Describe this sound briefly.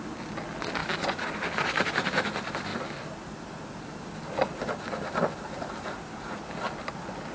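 Irregular scratching and crackling as a gloved hand picks and rubs at flaking rust on a car's rotten rear sill.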